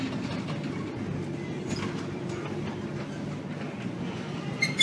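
Steady low rumbling noise, with a quick pair of sharp metallic clinks near the end.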